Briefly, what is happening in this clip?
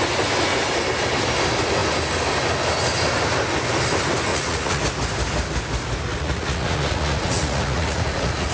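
Freight train's cars rolling past, a steady, loud rumble of steel wheels on rail.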